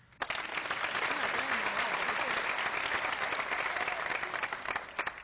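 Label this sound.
audience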